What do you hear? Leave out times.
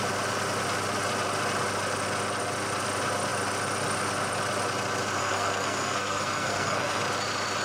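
Milling machine running steadily while an end mill side-cuts an aluminium block: a constant machining hum with several steady tones.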